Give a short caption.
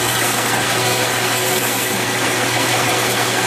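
Machine tool running steadily while a boring bar cuts a hole in a steel part, a continuous hiss over a low motor hum.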